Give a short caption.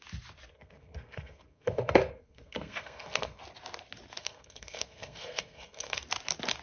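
Clear plastic shrink-wrap and sleeve packaging being torn open and crinkled by hand, with irregular crackles and a few louder knocks of the packaging against the desk.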